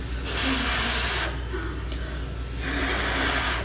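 Two long puffs of breath close to the microphone, each about a second, the second near the end, over a steady low hum.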